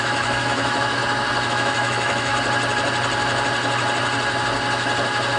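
Milling machine spindle running steadily at low speed while a small end mill slowly plunges into titanium, cutting a screw-head counterbore: an even motor hum with a few constant tones.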